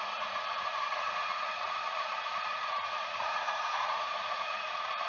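DF64V 64 mm flat-burr coffee grinder, set to 1200 RPM, grinding a dose of medium-roast espresso beans: a steady, loud whirring grind.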